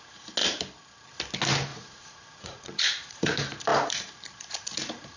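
Short knocks and rasping handling noises in about six separate bursts as a wooden chair rail, spring clamps and tape are worked on a workbench.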